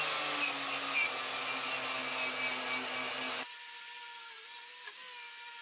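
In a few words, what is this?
angle grinder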